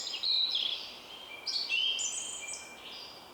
Moscow, Biruliovsky arboretum - Birds in the arboretum
Birds.
Sennh MKH-416 (to the east) -> Marantz PMD-661 -> iZotope RXII (EQ, gain).
5 June, 20:43